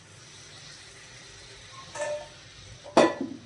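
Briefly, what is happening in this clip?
Hot jaggery syrup hitting ghee-roasted wheat flour in a brass kadai, sizzling and hissing.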